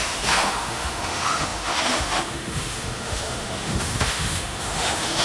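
Car-wash vacuum cleaning a car's trunk. A steady motor hum runs under the rushing suction, which swells and fades as the nozzle moves over the carpet and the rubber seals.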